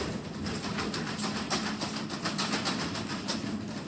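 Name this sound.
truck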